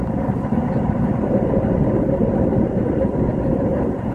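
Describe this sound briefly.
Jet airliner cabin noise on landing.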